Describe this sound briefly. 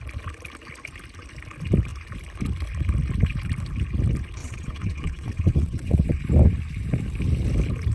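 Spring water trickling steadily from a stone fountain.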